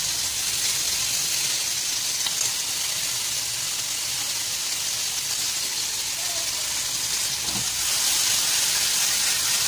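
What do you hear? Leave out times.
Longganisa sausages frying in a pan: a steady sizzle with an occasional faint pop.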